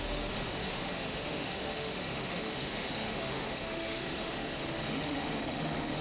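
CNC milling machine engraving a metal plate: the spindle runs and the small cutter mills steadily, giving an even noise with a faint high whine.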